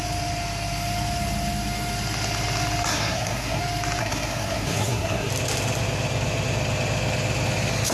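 Truck engine running steadily under a truck-mounted crane, with a steady whine that drops away about four and a half seconds in. A brief loud noise near the end.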